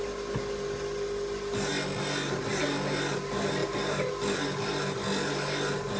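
Electric bench grinder running with a steady hum; about one and a half seconds in, a steel cold chisel is pressed to the spinning abrasive wheel and ground in repeated passes, a rasping grind that rises and falls with each pass as the chisel's bevels are formed.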